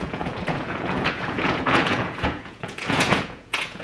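Plastic shopping bag and packaging rustling and crinkling as someone rummages through it, in uneven rustles with a few sharper knocks.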